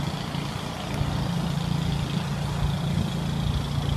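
Steady low hum of an idling car engine, with faint outdoor background noise.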